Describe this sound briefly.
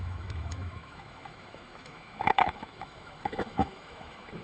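Muffled underwater sound of a scuba diver's breathing: a few sharp knocks and clicks of gear.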